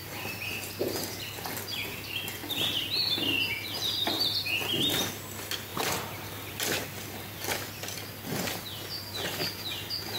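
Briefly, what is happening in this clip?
Long-handled garden hoe scraping and chopping through soil and weeds in faint, irregular strokes. Small birds chirp now and then, over a steady low hum.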